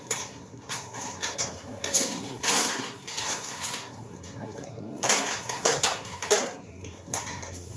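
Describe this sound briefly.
Indistinct talking, mixed with repeated short knocks, clicks and scrapes from hands working with electrical cables overhead.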